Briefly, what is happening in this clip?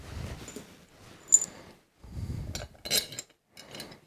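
Metal carburetor parts clinking, clicking and knocking as a Holley 4160 carburetor is handled and reassembled by hand.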